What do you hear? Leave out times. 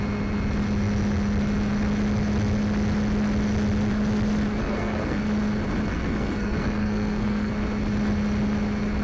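Multiplex FunCub RC plane's electric motor and propeller heard up close in flight: a loud, steady drone with a whine.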